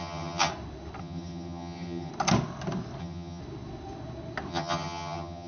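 TEAC V-8030S cassette deck's transport keys being pressed, the mechanism answering with clicks and clunks: a sharp click under half a second in, a louder, deeper clunk about two seconds in, and a couple of lighter clicks near five seconds.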